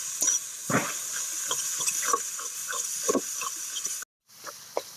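Metal spatula scraping and knocking against a metal karai as a thick mash of fried brinjal and fish is stirred, with irregular strikes several times a second over a steady frying sizzle. About four seconds in the sizzle drops away abruptly, leaving fainter spatula knocks.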